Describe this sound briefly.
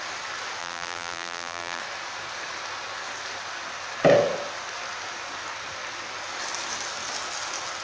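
Chopped spinach sizzling with a steady hiss in hot oil in a pan as more leaves are tipped in and stirred with a wooden spoon.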